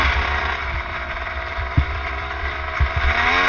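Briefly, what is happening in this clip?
KTM 50 SX minicross bike's small two-stroke single-cylinder engine, heard from on board, revving up and dropping back again and again as the rider works the throttle around the dirt track. A low wind rumble on the microphone and scattered knocks from the rough ground sit under it.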